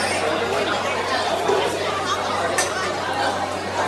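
Indistinct chatter of many guests in a large banquet hall, no single voice standing out, over a steady low hum.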